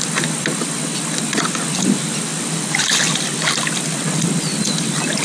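Water splashing as a hooked redfish is grabbed by hand beside the boat and lifted out, with a few short sharp splashes and knocks over a steady low wash of water.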